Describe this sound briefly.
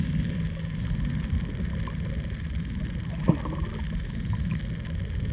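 Muffled underwater rumble of water moving around a camera held below the surface while snorkelling.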